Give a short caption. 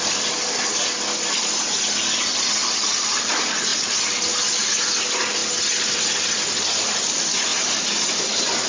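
Water jet cutter's high-pressure jet cutting through a metal plate: a steady, high-pitched hiss, with a faint steady hum underneath.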